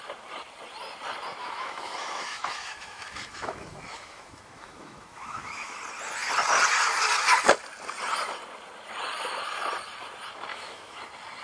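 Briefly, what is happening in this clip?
Arrma Outcast 6S electric RC stunt truck driving over loose sand, its motor and tyres churning the sand.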